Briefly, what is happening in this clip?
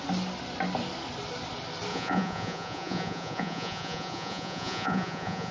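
Prawns, onion and freshly added ground spices frying with a steady sizzle in a metal saucepan.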